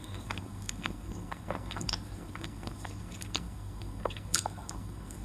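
Close-miked chewing of a burger: soft wet mouth clicks and smacks, with a sharper bite or crunch about four seconds in.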